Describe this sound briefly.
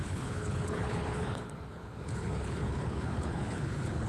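Road and wind noise inside a car driving at motorway speed.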